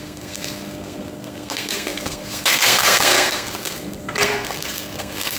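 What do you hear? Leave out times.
Bubble wrap and plastic packaging crinkling and rustling in irregular bursts as a parcel is cut open with scissors and unwrapped by hand.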